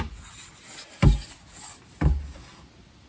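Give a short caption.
Hand work on concrete footings: a few sharp knocks and scrapes of a shovel in gravelly soil.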